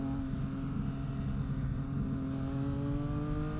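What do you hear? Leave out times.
Sport naked motorcycle engine accelerating hard through the gears.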